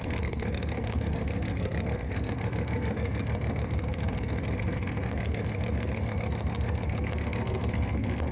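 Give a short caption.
Camaro drag car's engine idling loudly close by, with a lumpy, pulsing beat.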